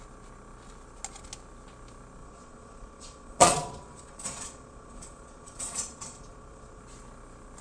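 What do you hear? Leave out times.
Kitchen handling noises.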